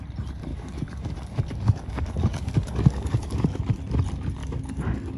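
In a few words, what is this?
horse hooves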